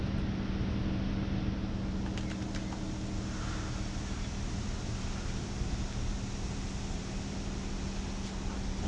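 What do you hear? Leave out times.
Water spraying steadily from a self-service dog wash hose onto a Labrador's coat during rinsing, with a steady low hum beneath the spray.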